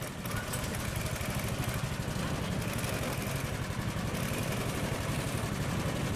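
Several go-kart engines running together, a steady, rapidly pulsing rumble of small single-cylinder motors as karts pull out of the pit lane.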